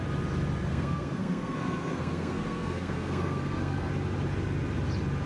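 A steady low machine hum, as of a motor or engine running, with a faint thin whine above it that dips slightly about one and a half seconds in.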